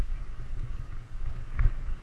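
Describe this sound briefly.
Mountain bike ridden fast along a dirt singletrack, heard from a camera mounted on the bike: a steady rumble of wind buffeting the microphone, with frequent sharp clicks and rattles as the bike jolts over bumps and the tyres roll on dirt.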